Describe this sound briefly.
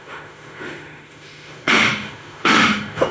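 Butcher's knives chopping raw beef into chunks: a series of sharp, irregular chops.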